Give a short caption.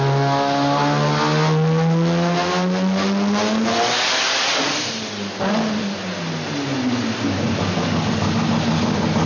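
Turbocharged Mazda RX-7 drag-car engine running loud on a chassis dyno.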